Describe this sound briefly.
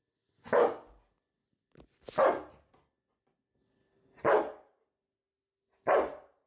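Labrador retriever barking.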